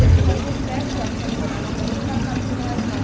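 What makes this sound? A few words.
ambient voices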